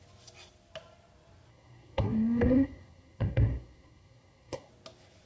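A spoon scooping powdered milk from a metal tin and tipping it into a plastic blender jar: a few light knocks and taps, with two louder scraping clunks in the middle.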